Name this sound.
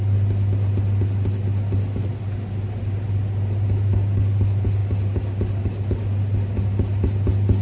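coloured pencil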